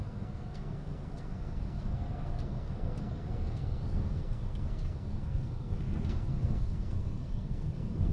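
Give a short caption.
Steady low rumble of a moving road vehicle's engine and tyres, heard from inside the vehicle.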